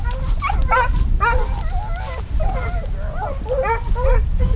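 Hunting dogs yipping and whining in a quick run of short, wavering calls, over a steady low rumble.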